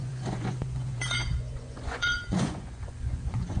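Fibreglass beach buggy body shell being lifted off a VW Beetle chassis: two short squeaks of the shell about one and two seconds in, then a loud thunk as it is set down.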